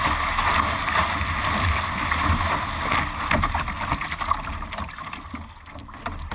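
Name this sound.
water splashing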